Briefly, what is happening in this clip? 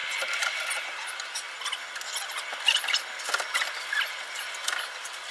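Fast-forwarded sound of hand framing work on a wooden stud wall: a rapid, high-pitched jumble of clicks, knocks and scraping, sped up so that nothing low is left.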